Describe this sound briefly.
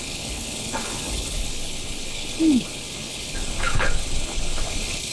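Steady high-pitched insect drone outdoors in summer heat.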